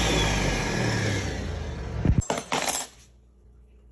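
Ninja countertop blender running on a celery and zucchini smoothie, its whir fading away over about two seconds as the motor winds down. A few loud, sharp knocks and clacks follow about two seconds in, and then the sound cuts off abruptly.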